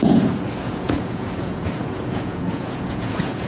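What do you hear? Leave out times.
Hands rounding pieces of bread dough into balls on a wooden bench: soft rubbing and squishing.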